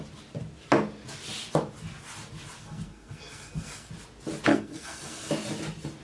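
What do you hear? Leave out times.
A long, thin wooden rolling pin (oklava) rolling and pressing a wide sheet of mantı dough on a tabletop: a steady rubbing of the dough, pin and floury palms, with a handful of sharp wooden knocks as the pin is moved.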